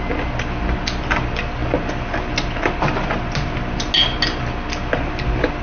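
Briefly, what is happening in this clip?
Eating utensils clinking and tapping against a dish as rice is mixed with chicken and sauce.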